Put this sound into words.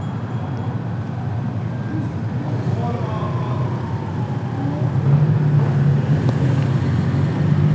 Sound effects > Human sounds and actions
Loud urban siren, beeping delivery truck, zooming motorcycle, a maniac
A nice mix of an ambulance siren, traffic, motorcycles, a maniac jabbering at passersby on the sidewalk. Recorded in AB omnis on a busy Washington, DC street.
ambiance, ambience, ambient, ambulance, atmos, atmosphere, city, field-recording, general-noise, night-time, noise, passersby, people, sidewalk, siren, soundscape, street, traffic, urban